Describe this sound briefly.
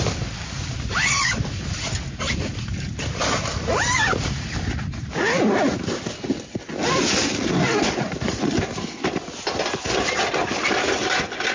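Tent fabric rustling and a zipper being worked as a person crawls into a tent and moves around inside, with gear shuffled about.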